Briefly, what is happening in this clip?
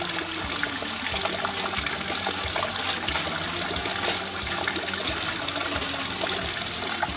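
Steady rain, with water pouring into a brimming plastic bucket and splashing on its surface.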